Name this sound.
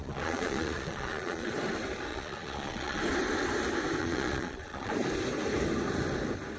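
snowboard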